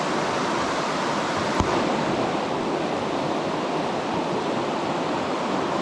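Steady rush of a fast, shallow mountain stream running over rocks and boulders, with a single light knock about one and a half seconds in.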